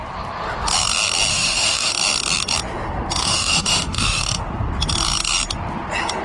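Big-game conventional fishing reel's drag screaming in stretches as a hooked shark runs and strips line: a long run of about two seconds, then shorter spurts.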